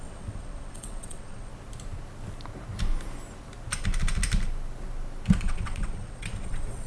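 Computer keyboard typing: scattered keystrokes, with a quick run of key presses a little past the middle.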